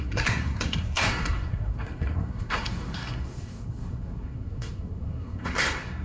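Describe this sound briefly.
A few scattered knocks and clicks.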